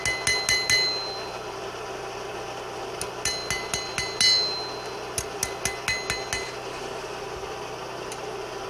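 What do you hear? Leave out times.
Small flat hammer planishing a spring-steel blade on an anvil.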